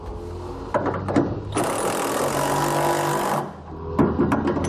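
Cordless electric ratchet spinning bolts snug on a truck frame bracket. It runs in short spells, the longest and loudest for nearly two seconds near the middle, with clicks of the tool and socket on the bolt between spells.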